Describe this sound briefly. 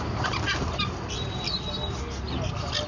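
Caged birds chirping and squawking.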